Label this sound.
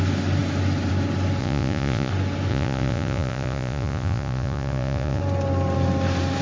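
boat engine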